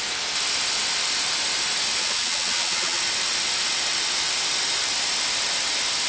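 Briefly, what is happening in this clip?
A steady, unbroken high-pitched 8416 Hz sine-wave test tone, a single pure tone with no change in pitch or level.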